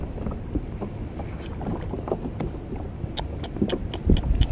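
Water lapping against a kayak on the sea, with scattered small, irregular knocks and clicks.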